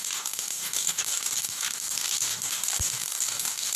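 Mustard seeds, black pepper and chana dal sizzling and crackling in hot oil, with one sharper pop about three seconds in.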